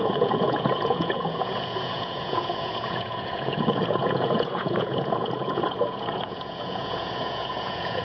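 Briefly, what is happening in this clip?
Underwater noise picked up by a camera below the surface.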